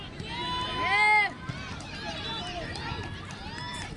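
Voices calling out during a youth football match, with one loud, high-pitched, drawn-out shout about a second in and shorter calls around it.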